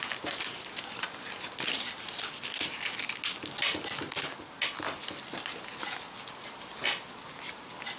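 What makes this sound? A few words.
paper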